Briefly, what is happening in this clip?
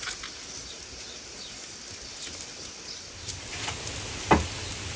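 Dry twig kindling being handled and catching fire.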